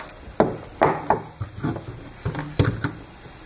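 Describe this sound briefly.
Irregular clicks, taps and knocks of a length of stiff wire being worked with needle-nose pliers and laid on a wooden workbench. A few of the knocks are much sharper than the rest.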